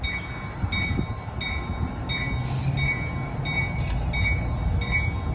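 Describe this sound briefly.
Amtrak passenger train departing, cab car leading.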